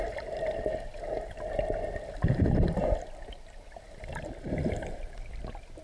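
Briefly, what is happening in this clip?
Muffled underwater water noise around the camera: water gurgling and rushing past as the snorkeler swims, with several thumps.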